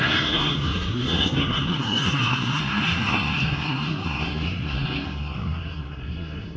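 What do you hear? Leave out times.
Jet aircraft flying past: a steady engine rumble with a high whine that falls slowly in pitch.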